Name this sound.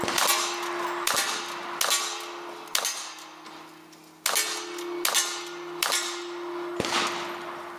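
gunshots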